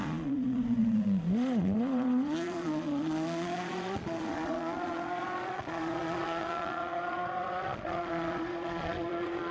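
Porsche 997 GT3 rally car's flat-six engine at full race volume: its pitch falls as the car comes past, wavers briefly, then climbs in steps as it accelerates hard through the gears, with sharp upshifts about four and six seconds in.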